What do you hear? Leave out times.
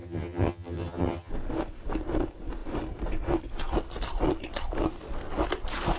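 Crunching and chewing of frozen ice in the mouth, close to a clip-on microphone: dense, irregular crackling crunches that keep up without a pause.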